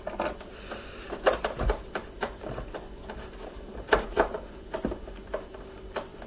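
Hand screwdriver turning screws into the plastic base of a Bissell Powerforce Bagless vacuum to fix the brush roll cover: irregular small clicks and scrapes, with a few sharper clicks.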